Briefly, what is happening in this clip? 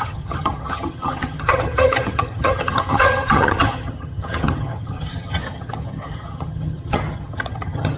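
A spatula stirring thick jaggery-and-flour dough in a steel pan, knocking and scraping against the pan in quick, irregular strokes. A low steady hum runs underneath.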